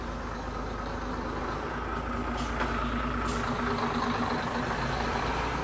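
Diesel engine of a JR Bus Kanto highway coach running with a steady hum as the bus pulls away from the stop. The hum fades near the end, and a few short high ticks come about two to three and a half seconds in.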